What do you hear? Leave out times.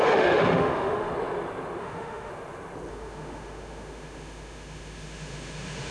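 A train passing at speed.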